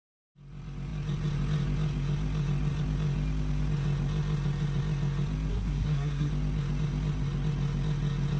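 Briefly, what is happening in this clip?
An engine running steadily at a fairly constant speed, with a strong low hum.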